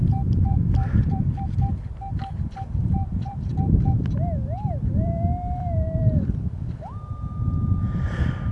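Minelab Equinox 800 metal detector tones: a run of short, even beeps, about two or three a second, then a wavering lower tone, then a higher tone that rises and holds steady for about two seconds as the coil passes over a target reading 27. Low wind rumble on the microphone throughout.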